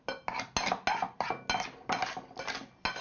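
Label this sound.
spoon stirring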